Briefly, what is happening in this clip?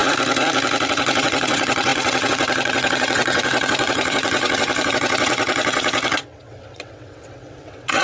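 A loud handheld power tool run in four bursts, each with a quick spin-up when it starts and a steady running sound until it is switched off abruptly.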